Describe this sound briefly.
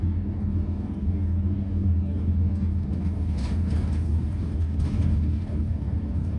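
Scania OmniCity city bus heard from inside the passenger cabin: the engine cooling fan running with a loud, steady hum that covers the engine sound, with scattered clicks and rattles over it.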